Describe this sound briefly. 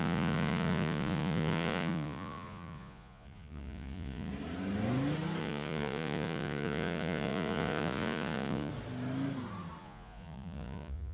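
Off-road 4x4 engines revving up and easing off again and again as the vehicles crawl one after another over rough dirt ground, the pitch rising and falling in long glides.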